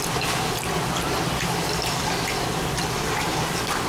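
Close-up chewing sounds: small, irregular wet clicks and smacks of the mouth, over a steady low hum.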